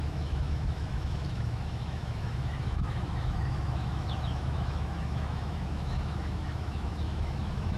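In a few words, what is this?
vehicle engine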